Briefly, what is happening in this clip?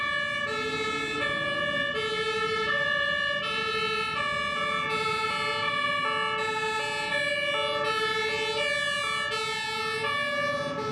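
German two-tone emergency sirens (Martinshorn) on fire engines, alternating high and low tones in a steady rhythm.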